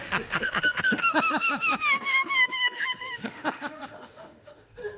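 Several men laughing hard together, one with a high-pitched, wavering laugh that slides down in pitch; the laughter dies down about four seconds in.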